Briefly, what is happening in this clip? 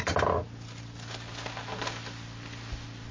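Plastic wrapping rustling and crinkling in short spells as a heavy metal replica championship belt is unwrapped by hand.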